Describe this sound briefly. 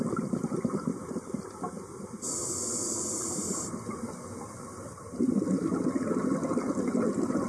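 Scuba diver breathing through a regulator underwater.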